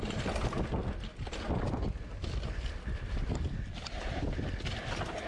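Mountain bike descending a dry dirt trail: wind buffeting the GoPro's microphone over a steady tyre rumble, with frequent short clattering knocks as the bike goes over rough ground.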